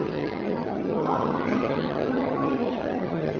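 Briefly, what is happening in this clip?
Many people talking at once in a large hall: steady overlapping conversational chatter with no single voice standing out.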